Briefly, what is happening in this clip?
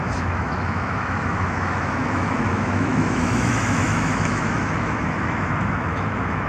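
Steady rushing outdoor background noise at an open construction site, with no distinct events.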